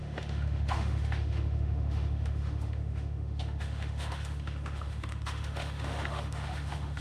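Water trickling and lapping, with irregular small splashes, over a steady low rumble.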